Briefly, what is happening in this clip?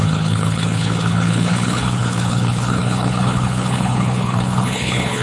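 Diesel farm tractor engines running under load as tractors haul trolleys heavily loaded with sugarcane past at close range.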